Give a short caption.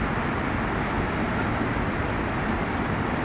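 Steady city road traffic: cars running along a wide street.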